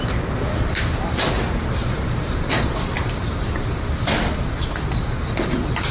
In front of the entrance convenience stores, Sony PCM D50